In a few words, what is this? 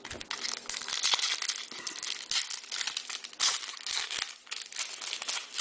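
foil wrapper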